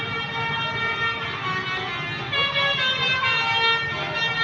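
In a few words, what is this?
bus horn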